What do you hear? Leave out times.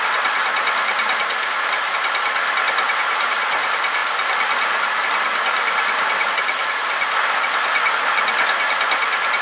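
Homemade metal-turning lathe running under load, its cutting tool taking a continuous cut along a stepped metal shaft: a steady hissing cutting noise over the machine's running.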